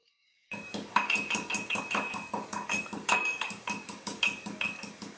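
Metal spoon striking down inside a small steel tumbler: a quick run of sharp, ringing metallic clinks, several a second, starting about half a second in.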